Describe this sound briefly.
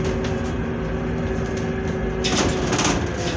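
Inside a Scania Citywide CNG city bus.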